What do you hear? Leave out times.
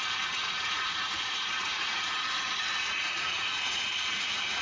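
Vertical slow (masticating) juicer running steadily, its geared motor and auger whirring as they squeeze celery, carrots and apples.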